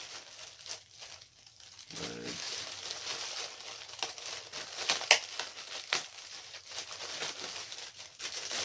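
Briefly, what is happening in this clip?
Plastic packaging crinkling and rustling in the hands, with many sharp clicks and crackles, as a boxed collectible figure is unwrapped and its pieces are fitted together.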